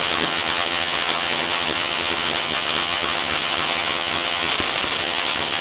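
Fireworks from ground-launched effects, a steady dense hiss packed with rapid small pops, with no single big bang.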